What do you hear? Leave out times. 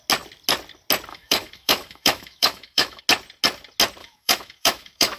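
Hammer driving nails into wooden pallet boards.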